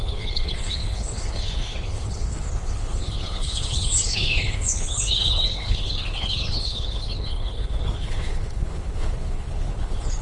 Rue des Agneaux, Orgerus, France - Bird singing - end of the day - third week of spring
France métropolitaine, France, 6 April 2022